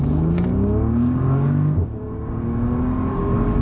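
Bentley Continental GT's 635 hp W12 engine under full-throttle acceleration, heard from inside the cabin: the revs climb steadily, drop sharply on an upshift about two seconds in, then climb again in the next gear.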